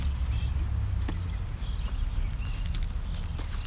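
Footsteps on soft garden soil, with a steady low rumble on the microphone and a few faint clicks.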